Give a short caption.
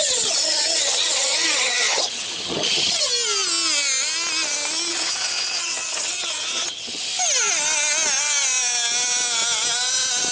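Makita angle grinder cutting into the steel side of a fire safe and its grey concrete-like fill, its motor pitch sagging and recovering as the disc bites.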